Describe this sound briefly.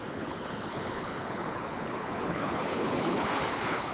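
Surf on a sandy beach.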